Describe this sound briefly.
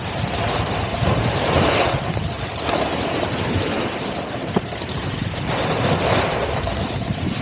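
Skis sliding through slushy spring snow on a descent: a steady hiss and rumble that swells and fades, with wind buffeting the microphone.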